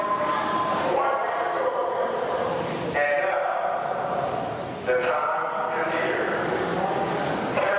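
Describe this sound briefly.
A marching band sounding together in a large echoing hall.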